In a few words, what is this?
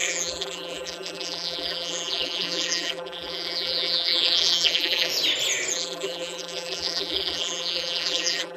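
birds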